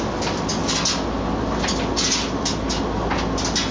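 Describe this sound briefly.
Fishing boat's engine running with a steady low hum, under irregular splashing and clatter as a longline is hauled aboard over the gunwale.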